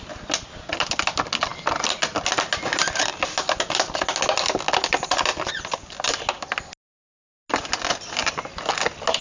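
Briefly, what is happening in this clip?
Crinkly plastic bag crackling and rustling in irregular bursts as a chocolate Labrador puppy paws, digs at and bites it, with paws scratching in dirt.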